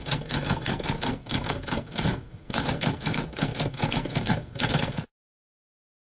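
Typewriter typing: a rapid, uneven run of key strikes with a brief pause about halfway through, stopping a little after five seconds.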